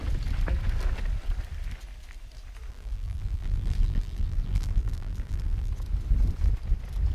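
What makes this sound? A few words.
wind noise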